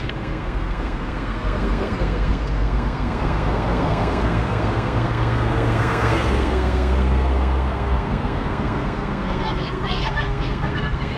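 Street traffic with a motor vehicle passing close by: a low engine rumble swells about three and a half seconds in, peaks a couple of seconds later and drops away about seven and a half seconds in. Passersby are talking.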